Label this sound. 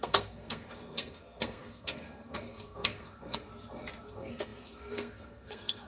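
dough patting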